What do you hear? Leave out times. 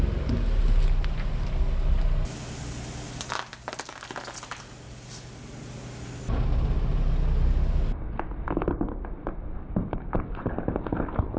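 Vegetables cracking and crunching under a slowly rolling car tyre, over a low rumble.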